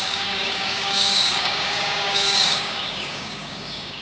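Steady outdoor water noise with a bird calling three times, about a second apart.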